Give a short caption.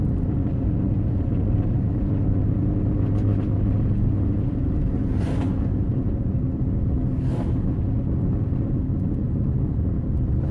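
Inside the cabin of a 2001 Saab 9-5 Aero on the move: its turbocharged four-cylinder engine running under a steady road and tyre rumble, with a few short knocks.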